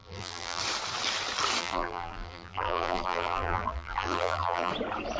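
Someone wading through shallow water, splashing and sloshing in two uneven spells of a couple of seconds each.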